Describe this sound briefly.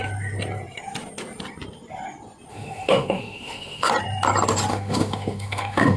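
Scattered clicks and knocks from plastic bowls and containers being handled.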